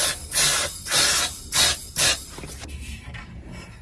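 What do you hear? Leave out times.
Small compressed-air paint spray gun spraying: first a quick run of short bursts of hiss.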